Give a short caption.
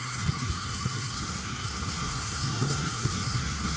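John Deere 2840 diesel tractor running steadily under load as it pulls a New Holland round baler through the windrows, the engine and baler machinery giving an even hum.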